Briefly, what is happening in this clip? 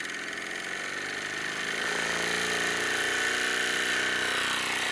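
Wilesco D-18 tabletop steam engine running steadily.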